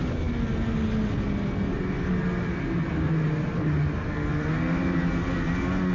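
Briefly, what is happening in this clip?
Snowmobile engine running at trail speed under a steady rush of noise.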